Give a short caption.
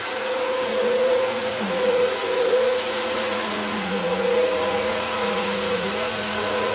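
Upright vacuum cleaner running on carpet: a steady motor whine over a lower hum, the level rising and falling slightly as it is pushed back and forth.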